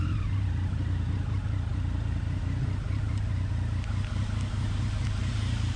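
Triumph Street Triple 675's inline three-cylinder engine, fitted with an Arrow aftermarket exhaust, running steadily with a low hum as the motorcycle is ridden.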